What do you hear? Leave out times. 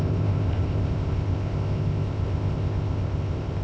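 Semi truck's diesel engine running steadily at highway cruising speed, a constant low drone with road noise heard from inside the cab.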